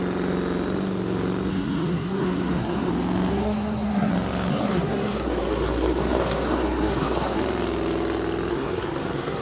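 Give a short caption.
Loud, steady motor drone made of several stacked tones.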